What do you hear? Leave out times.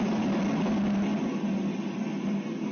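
Freight train cars rolling past close by.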